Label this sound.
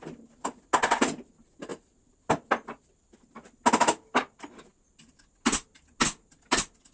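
pin nailer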